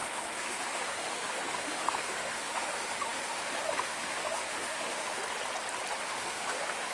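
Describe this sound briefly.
Shallow rocky brook running over stones and small cascades: a steady rushing, splashing hiss of water.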